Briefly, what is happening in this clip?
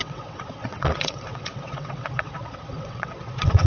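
Crinkling and clicking of wood-grain contact paper as hands press and smooth it onto a wooden cabinet.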